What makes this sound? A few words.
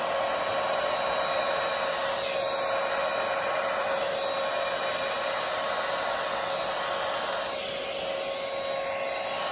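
hair dryer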